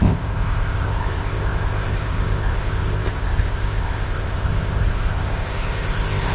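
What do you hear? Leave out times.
Fire truck engine idling steadily.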